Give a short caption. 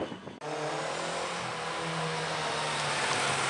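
Rally cars driven hard past one after another, their engines revving up and dropping back repeatedly through gear changes, with tyres skidding on loose gravel.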